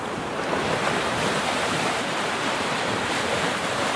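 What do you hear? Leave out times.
Ocean surf washing onto a beach: a steady rush of breaking waves and spreading foam that swells and eases gently.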